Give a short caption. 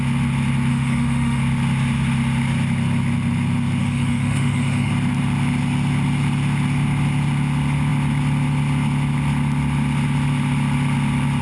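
Motorcycle engine running steadily at cruising speed, with wind rushing over the microphone.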